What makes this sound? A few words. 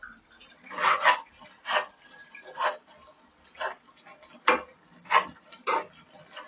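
spatula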